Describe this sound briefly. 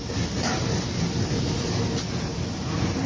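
Automated linear TIG welding machine running, its torch travelling along a tank seam under an arc: a steady, even hiss and hum.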